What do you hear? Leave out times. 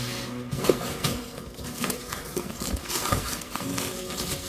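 Clear plastic packaging film crinkling and rustling as it is pulled off a plastic rolling egg dispenser, with small handling clicks.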